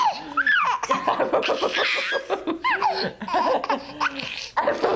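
A baby laughing hard, in runs of quick chuckles broken by high squeals that rise and fall in pitch, with a brief pause near the end.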